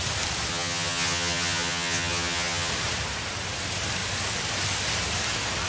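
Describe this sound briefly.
Steady hiss with a low rumble beneath it, swelling slightly now and then, with no separate events.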